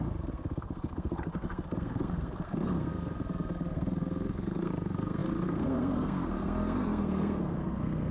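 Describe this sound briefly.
Yamaha WR250F's single-cylinder four-stroke engine revving up and down as the trail bike is ridden over rough dirt, its pitch rising and falling over and over.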